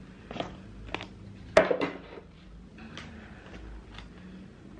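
A cardboard iPhone box being opened on a wooden table: the lid is lifted off and set down, with a few knocks and light scrapes, the loudest a little under two seconds in.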